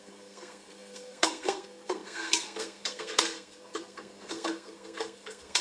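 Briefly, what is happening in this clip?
Dishes and plastic containers clattering and knocking at a kitchen sink as they are washed and set down, with many sharp clinks.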